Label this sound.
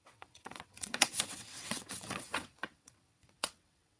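paper bag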